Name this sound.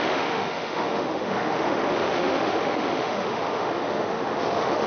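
ocean waves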